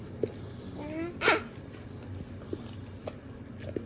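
A baby's short babbling squeal about a second in, rising in pitch, with a few faint clicks around it.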